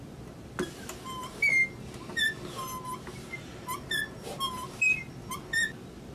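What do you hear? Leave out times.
A metal fitting on a cigar box diddley bow squeaking as it is turned with a wrench.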